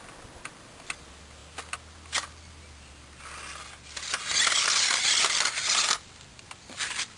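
Small electric RC stunt car with wheels on swinging arms scrabbling over gritty concrete: scattered sharp clicks from its plastic wheels and body, then a louder stretch of scraping and clattering in the middle.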